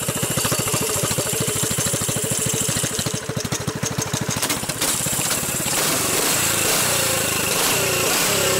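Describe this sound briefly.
Subaru VK400 kart engine running, heard close to its exhaust silencer.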